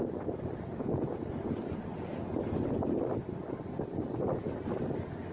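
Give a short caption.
Fishing boat's engine humming steadily under gusting wind on the microphone, with waves washing against the hull as the boat rocks.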